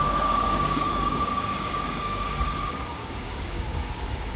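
GWR passenger train running out of the platform, the rumble of its coaches on the track fading as it goes. A steady high-pitched whine rides over it and stops about two and a half seconds in.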